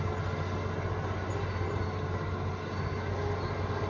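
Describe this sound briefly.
Caterpillar D8 bulldozer's diesel engine running steadily under load as the dozer pushes rock and dirt with its blade, with a few brief knocks along the way.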